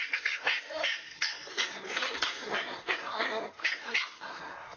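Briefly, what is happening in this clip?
Pembroke Welsh Corgi puppies play-fighting with one another, giving many short, overlapping high-pitched barks and growls.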